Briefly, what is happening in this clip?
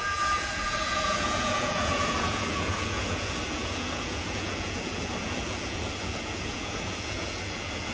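A train passing close by.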